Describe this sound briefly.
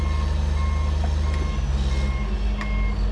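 Bulldozer backup alarm beeping steadily on and off while the crawler dozer reverses onto a lowbed trailer, over its diesel engine running.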